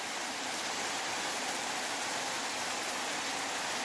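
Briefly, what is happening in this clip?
Fairly heavy rain falling steadily on leafy garden plants and paving: a dense, even hiss that neither builds nor eases.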